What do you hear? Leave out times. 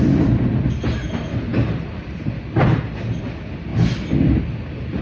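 Suburban electric train running, heard from on board: a steady low rumble of wheels on rails with sharp knocks as the wheels cross rail joints and switches while the train changes tracks.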